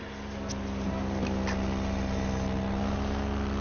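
Paramotor engine and propeller running steadily in flight, a constant drone that grows louder over the first second and then holds at an even pitch.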